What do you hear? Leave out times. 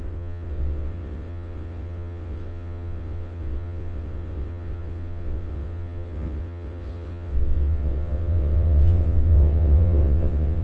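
Car engine and road noise heard from inside the cabin: a low, steady idle while stopped at a traffic light.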